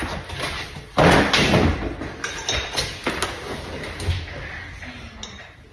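Knocks and clatter from things being handled: a loud scraping thump about a second in, then scattered light clicks and knocks that die away.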